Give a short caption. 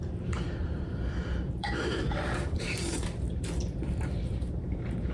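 Someone eating rice noodles from a bowl of pho: faint slurping and chewing, with a few soft clicks of chopsticks and spoon against the bowl.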